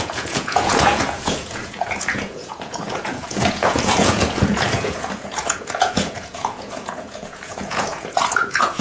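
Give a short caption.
A pit bull chewing and lapping raw beef tongue slices, a steady run of wet smacking and sloppy bites with irregular clicks of teeth and tongue.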